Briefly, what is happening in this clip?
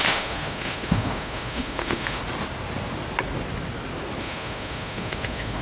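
Crickets chirping in a steady, high-pitched continuous trill.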